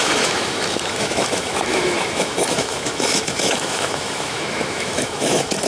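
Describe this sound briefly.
Knife blade shaving curls off a stick of wood to make a feather stick: a series of short scraping strokes at an uneven pace.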